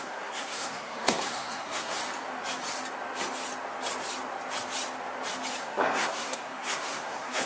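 Chinese cleaver slicing lean pork into thin pieces. The blade taps softly on an end-grain wooden chopping board in a steady series of light strokes, a little under three a second.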